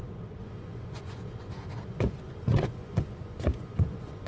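Footsteps: five heavy steps about half a second apart, starting about two seconds in, over a steady low hum.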